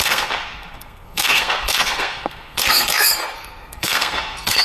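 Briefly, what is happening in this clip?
Unsuppressed semi-automatic fire from an H&K MP5 .22 Long Rifle, a blowback-action Umarex-made clone.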